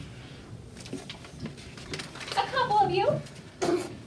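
Low room noise with scattered small clicks, and a short stretch of speech about two and a half seconds in. A sharp click comes near the end.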